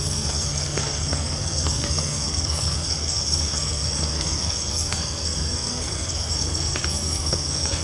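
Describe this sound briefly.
Night chorus of crickets and other insects.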